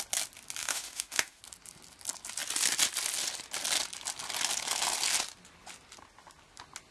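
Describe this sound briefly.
Plastic shrink wrap being cut and peeled off a Blu-ray case: a few sharp crackles.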